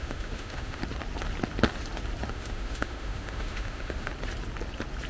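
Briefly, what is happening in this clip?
Rain pattering on an umbrella held overhead: a steady patter with scattered louder single drops tapping at irregular intervals.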